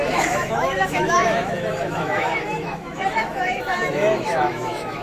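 Several people talking at once in lively, overlapping chatter.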